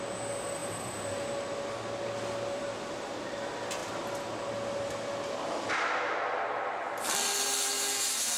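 KUKA welding robots and their positioner move with a steady electric whine. About six and a half seconds in, a robotic arc welding torch strikes its arc, and a louder steady hiss with a buzz carries on to the end.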